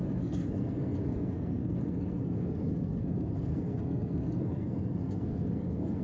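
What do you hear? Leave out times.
Steady drone of a jet airliner's engines and airflow heard inside the cabin on approach, with a constant low hum under the noise.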